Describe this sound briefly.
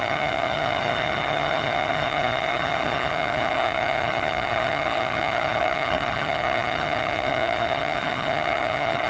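JR East E231 series electric train, with its Hitachi two-level IGBT inverter, running at a steady speed: rolling noise with a steady whine from its drive that holds one pitch throughout.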